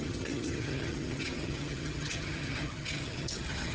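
A motorized curtain closing on its own along its ceiling track: a low steady hum with a few faint clicks.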